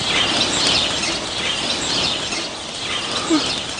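Forest ambience with birds calling over and over in high chirps, over a faint steady background hiss.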